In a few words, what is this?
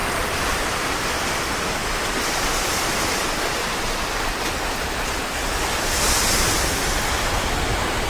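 sea waves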